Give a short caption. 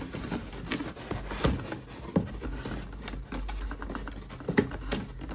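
Cardboard rubbing and scraping as a shoebox is worked out of a tight-fitting cardboard shipping box, with many sharp knocks and bumps of the boxes against each other and the wooden table.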